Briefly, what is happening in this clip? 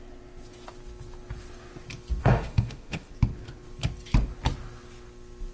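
18-inch hand-pumped hydraulic cutter being worked on a 16 mm hardened steel U-lock shackle.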